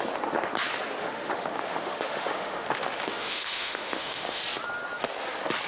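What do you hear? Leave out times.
Many fireworks and firecrackers going off at once: a dense, continuous crackle of bangs and pops.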